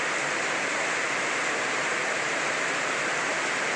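Heavy rain falling steadily on wet paved ground, an even, unbroken rush of noise.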